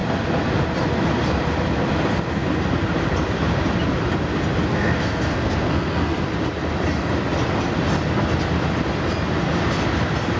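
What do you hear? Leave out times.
Cars of a Norfolk Southern mixed freight train rolling past: a steady rumble of steel wheels on the rails.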